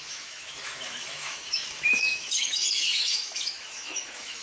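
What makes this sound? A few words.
songbirds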